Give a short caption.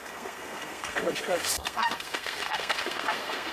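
Canada goose honks.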